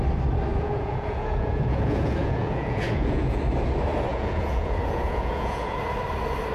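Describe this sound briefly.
Washington Metro railcar running between stations, heard from inside the car.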